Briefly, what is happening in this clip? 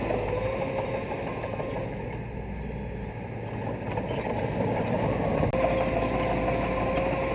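Small bulldozer's diesel engine running under varying load.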